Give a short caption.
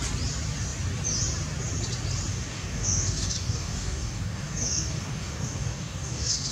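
Small birds chirping in short, high notes, repeating irregularly over a steady low outdoor rumble, with a few brief knocks.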